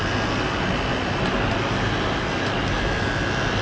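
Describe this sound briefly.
Dermaqual Forza MMS 007 microneedling pen running, a steady motor buzz with hiss as its needle tip is worked across the skin of the face.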